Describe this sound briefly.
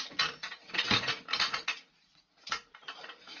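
Metal tools and parts clinking and clanking as they are handled, in three stretches of quick knocks with short pauses between.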